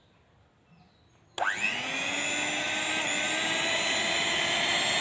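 Electric hand mixer with spiral dough hooks switched on about one and a half seconds in: the motor spins up to speed in a fraction of a second, then runs steadily with the pitch creeping slightly higher, the hooks turning unloaded in the air.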